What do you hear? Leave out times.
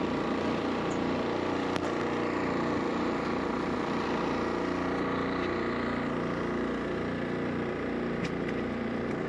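Small engine on a bowfishing boat running steadily at an even speed, a constant hum with a slight waver in pitch.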